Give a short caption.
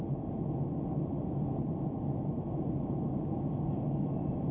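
Jet airliner's engines and airflow heard from inside the passenger cabin during the climb after takeoff: a loud, steady, low rumble that holds even throughout.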